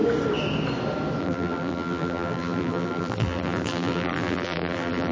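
Table tennis ball clicking sharply off paddles and the table in a quick rally, with one heavier knock about halfway through. A faint steady high tone runs underneath.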